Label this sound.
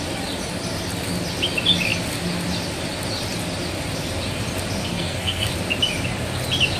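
street ambience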